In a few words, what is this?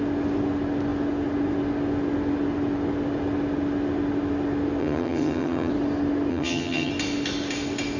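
hammer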